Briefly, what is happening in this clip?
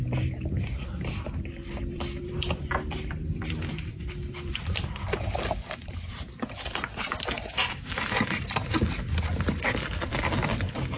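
French bulldog puppies suckling at their mother's teats: a faint, continuous run of small wet smacking and sucking clicks.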